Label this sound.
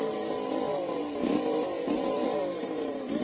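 diesel engine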